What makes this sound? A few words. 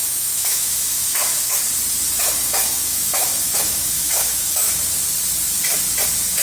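spray can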